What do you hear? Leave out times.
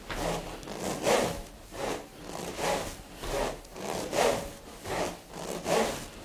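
A pair of smovey vibration rings swung back and forth.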